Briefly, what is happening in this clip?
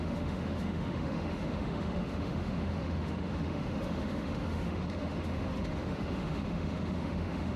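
Airliner cabin noise: a steady, unchanging rushing drone, heavy in the low end, with a faint constant hum above it.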